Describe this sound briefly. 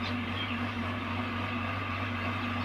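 Diesel engine of a Hyundai mini excavator running steadily with a low, even hum while its arm and bucket dig soil.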